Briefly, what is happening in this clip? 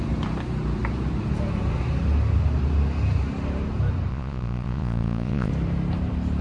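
Street traffic: car engines running close by, a steady low hum with a few faint clicks over it.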